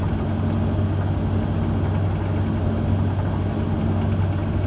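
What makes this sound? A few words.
washer-dryer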